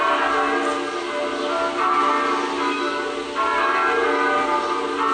Soundscapes > Urban
Splott - Cardiff Oratory Bells Peel - Swinton Street
fieldrecording, wales, splott